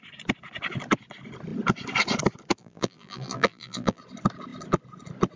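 A stylus clicking and scratching on a tablet's writing surface as words are handwritten: a run of sharp taps, about three a second, with faint scraping between them.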